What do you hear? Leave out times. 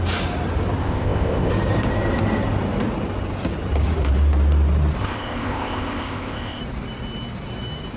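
Steady low rumble of background machinery, with occasional light knocks and taps as hands stretch, fold and set down dough on a stainless steel table.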